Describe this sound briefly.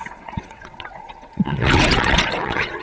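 Scuba diver's regulator breathing underwater.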